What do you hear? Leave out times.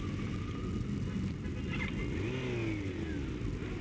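Sport motorcycles riding together in a group, heard from on board one of the bikes: a steady engine rumble.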